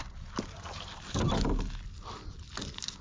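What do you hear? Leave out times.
Handling noises from a rusty sheet-metal sign pulled up by a fishing magnet: a few short scrapes and sharp knocks as it is shifted on the concrete ledge and rubbed with a gloved hand.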